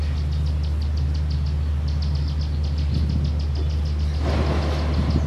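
Steady low hum of a running motor, even in pitch throughout, with a fast, high pulsing ticking of about ten beats a second over it. A broader hiss joins about four and a half seconds in.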